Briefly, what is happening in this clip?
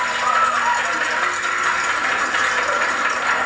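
High-pitched children's voices on a stage, over the steady hiss of an old videotape recording.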